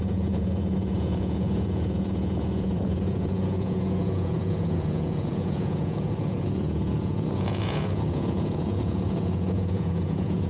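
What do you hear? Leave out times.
Benelli TRK 502 X motorcycle's parallel-twin engine running steadily while riding.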